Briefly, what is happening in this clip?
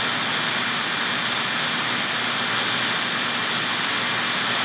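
Steady hiss of background noise with a faint, thin high tone running through it; no other event.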